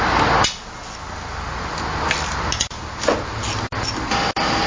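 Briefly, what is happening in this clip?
Small bolts being undone from a plastic engine grill screen with a hand tool: a few faint metal clicks and clinks over a steady hiss.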